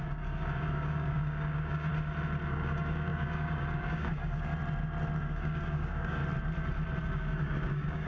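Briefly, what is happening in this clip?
Motorcycle engine running steadily while riding at cruising speed, heard from the rider's seat, with steady road and wind noise.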